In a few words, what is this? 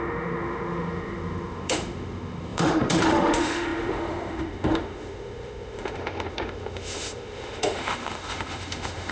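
heat press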